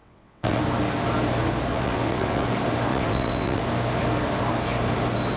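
Window air conditioner running, a steady whoosh with a low hum that comes in suddenly just under half a second in. Two short high beeps come from it about two seconds apart, which the owner takes for the unit changing its own temperature setting.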